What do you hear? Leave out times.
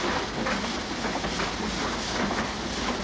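Narrow-gauge Zillertalbahn steam train pulling out: a loud steady hiss of steam from the locomotive.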